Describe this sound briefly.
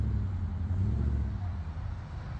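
Road vehicles passing close by.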